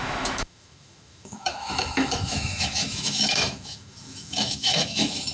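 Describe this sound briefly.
Cut-glass lamp shade being screwed by hand onto the lamp's threaded holder.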